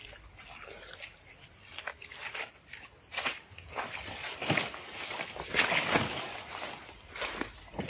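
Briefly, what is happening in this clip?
Dry leaf litter and soil rustling and scraping in short, irregular bursts as a small blade and a hand clear around a hole in the ground.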